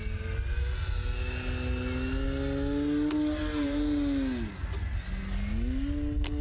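Brushless electric motor and propeller of an E-flite Ultimate 3D RC biplane, its buzz rising and falling with the throttle: held high, it drops away about four and a half seconds in, then surges again and falls off near the end. Wind rumbles on the microphone underneath.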